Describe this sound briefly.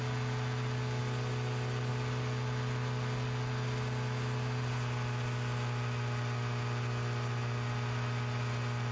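Powered parachute trike's engine and propeller running hard through the takeoff roll and climb.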